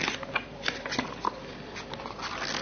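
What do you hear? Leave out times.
Paper pages of a small lined notebook being handled and turned: a series of soft rustles and light clicks.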